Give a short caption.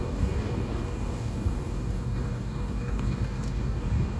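Cars driving past on the road with tyre noise, over a low, fluctuating rumble of wind on the microphone.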